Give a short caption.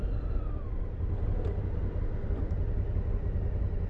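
Motorcycle riding at speed, heard on a helmet microphone: steady heavy wind buffeting and road noise, with the engine running underneath.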